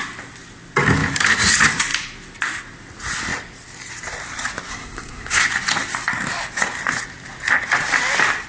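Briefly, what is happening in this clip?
Packaging being handled and torn open: irregular bursts of rustling, crinkling and tearing, with short quiet gaps between them.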